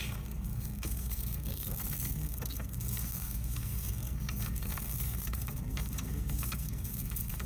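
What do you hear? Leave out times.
Small handling clicks and rustles from threading a thermal-transfer ribbon around the spindles and printhead of a Zebra ZT410 label printer.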